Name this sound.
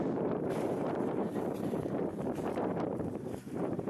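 wind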